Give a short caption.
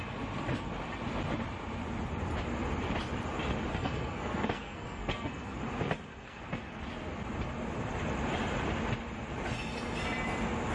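Wheels of the Shatabdi Express's LHB passenger coaches running over rail joints and station pointwork as the train pulls out of the station, a steady loud rumble with clickety-clack.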